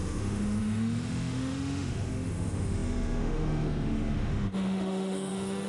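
Compound-turbocharged 6.7L Cummins diesel race truck engine running hard under load, revving, with its pitch shifting up and down. About four and a half seconds in, the sound changes abruptly to the truck on a chassis dyno pull, where a high whistle rises.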